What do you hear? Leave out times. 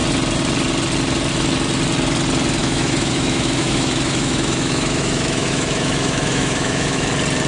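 Boat engine running steadily at an even pitch.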